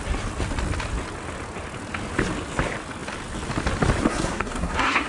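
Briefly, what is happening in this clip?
Propain Ekano electric mountain bike ridden down a dirt trail.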